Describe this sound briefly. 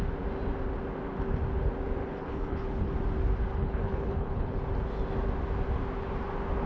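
Scooter in motion: a steady whine holds one pitch over low rumbling ride noise.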